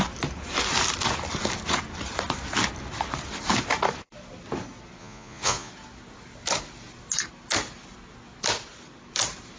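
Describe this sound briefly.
Fluffy blue slime squished by hand in a plastic tub, with dense crackling.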